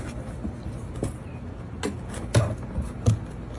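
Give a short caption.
Puppies' paws scrabbling and knocking on the hollow plastic steps of a toddler slide as they climb, in irregular taps and scrapes.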